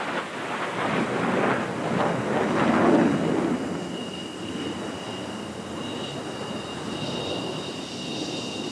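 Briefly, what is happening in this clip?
MiG-29 jet fighters' twin Klimov RD-33 turbofans flying past.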